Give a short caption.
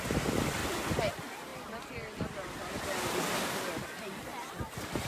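Surf washing onto a beach.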